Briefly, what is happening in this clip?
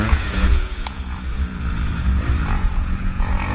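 2015 Honda CRF250R's single-cylinder four-stroke motocross engine at race pace, revving up and down in quick swells as the rider works the throttle through corners and jumps.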